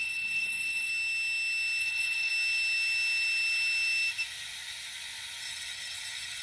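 Multimeter continuity buzzer sounding one steady high tone through a normally closed pressure switch, cutting off suddenly about four seconds in as slowly rising air pressure opens the switch at about 10 PSI. A steady hiss of compressed air runs underneath.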